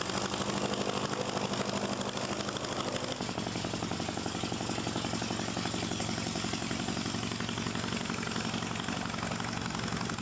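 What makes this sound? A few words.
autogyro engine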